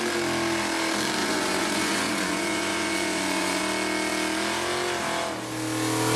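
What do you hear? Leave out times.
A few sharp knocks.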